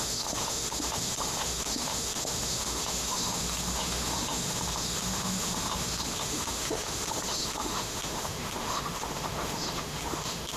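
A Jindo dog licking ice cream out of a cup held to its mouth: faint, wet, irregular licking and smacking clicks, several a second.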